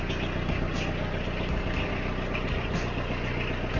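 BCS Victor 400 compact tractor's engine running steadily with the Remet branch logger hitched to it, with light clicks every second or so over the hum.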